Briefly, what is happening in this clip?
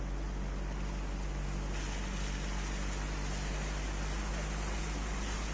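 Car driving slowly through puddles on a wet dirt road: tyres hiss and splash through the water over a low, steady engine hum.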